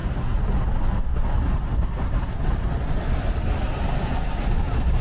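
Steady low rumble of a vehicle in motion, with an even hiss over it.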